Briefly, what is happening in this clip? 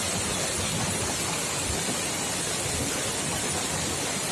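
Sudden hail shower: hailstones and rain pelting down as a dense, steady hiss.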